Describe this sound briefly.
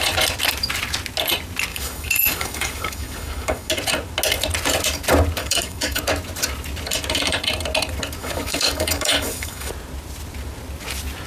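Metal moped parts and tools clinking and knocking irregularly as the frame, rear shock absorber and front fork are taken apart by hand.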